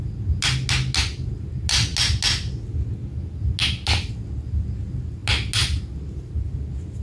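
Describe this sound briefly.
Knife chopping fruit or vegetables on a cutting board.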